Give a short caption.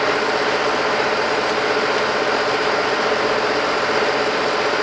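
A fire engine's engine running steadily, a constant drone with several held tones over a hiss.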